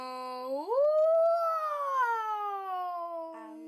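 A boy imitating a whale call with his voice: one long, loud call that holds low, swoops up about half a second in, then slowly slides back down.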